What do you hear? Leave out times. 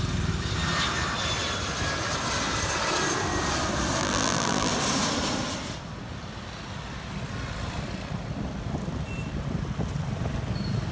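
Jet airliner engines passing low overhead.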